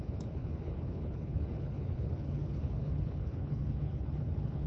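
Steady low drone of a coach bus's engine and road noise, heard from inside the passenger cabin, with one brief faint tick about half a second in.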